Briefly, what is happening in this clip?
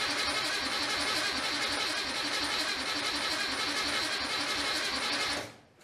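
The starter of a 1964 VW Beetle's 1500cc air-cooled flat-four cranks the engine steadily without it firing, because the coil power wire has come off and there is no spark.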